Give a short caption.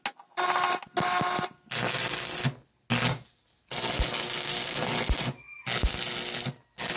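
A quick, even run of hammer taps on a steel tube part.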